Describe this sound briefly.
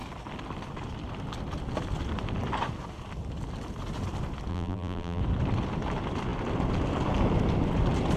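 Wind buffeting a helmet-mounted camera's microphone on a fast mountain-bike descent.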